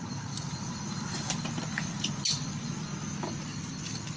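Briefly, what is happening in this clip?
Steady high-pitched drone of insects chirring.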